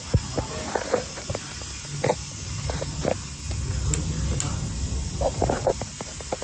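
Handling noise from the head of a powder fire extinguisher: scattered light clicks, taps and rubbing as a hand handles its plastic squeeze lever and handle. The clicks come at irregular intervals, with a cluster near the start and another about three-quarters of the way through.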